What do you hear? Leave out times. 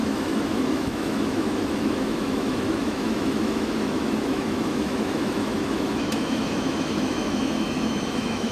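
Thameslink Class 700 electric multiple unit braking to a stop with a falling electric whine. It stands humming at the platform.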